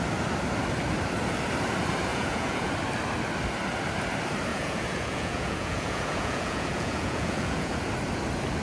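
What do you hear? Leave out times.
Ocean surf washing up a sandy beach: a steady wash of small waves and foam.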